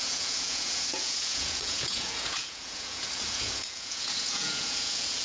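Corn buñuelos deep-frying in oil at medium heat: a steady sizzle. A metal slotted skimmer clicks against the pot a few times as it scoops out a fritter.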